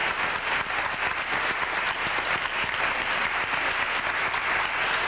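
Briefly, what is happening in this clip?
Large audience applauding steadily.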